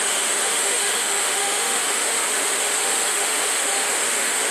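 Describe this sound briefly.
Upright vacuum cleaner running steadily with its hose attachment sucking air, a constant rush of air with a steady high-pitched whine.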